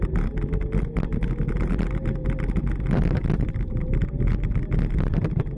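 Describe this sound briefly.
Road traffic on a busy town street: a steady rumble of engines and tyres.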